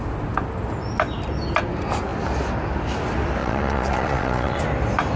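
A few short, sharp clicks over a low steady background noise: two about one and one and a half seconds in, and two more near the end.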